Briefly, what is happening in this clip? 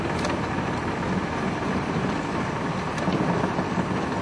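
Open safari 4x4 driving along a dirt road: steady engine and tyre noise, with a few light clicks.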